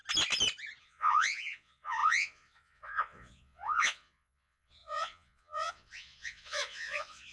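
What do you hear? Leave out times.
Indian ringneck parakeet giving a run of short squawks and chirps.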